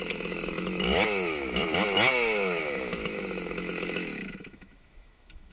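Stihl 064 two-stroke chainsaw running at high revs, its pitch swinging sharply up and down a few times about a second in, then running steadily until it stops about four seconds in.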